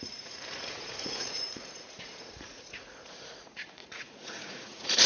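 Steel tire chains handled in a plastic tote: faint scattered clinks of chain link on link, then one loud, brief clatter about four and a half seconds in.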